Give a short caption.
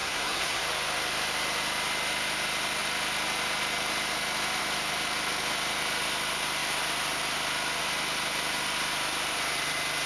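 Engine of a heavy-haulage multi-axle transporter running at an even pitch as it moves the load slowly.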